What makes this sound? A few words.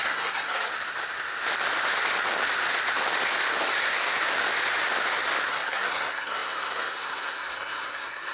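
wind noise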